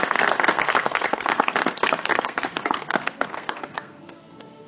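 Audience applauding: a dense patter of many hand claps that thins out and stops about four seconds in.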